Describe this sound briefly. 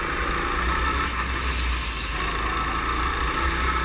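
A go-kart engine running at racing speed, heard from on board.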